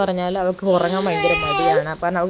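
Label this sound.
baby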